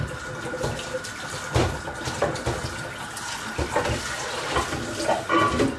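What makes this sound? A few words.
water tap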